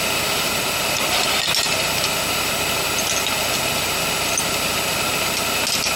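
Light clicks in a few short clusters, loudest about one and a half seconds in and again near the end, over a steady hiss: rope and metal climbing gear being handled at the belay.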